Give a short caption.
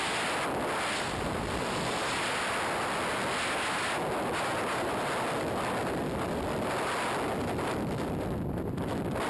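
Freefall airflow blasting over a camera microphone during a skydive: a loud, steady rush of wind noise.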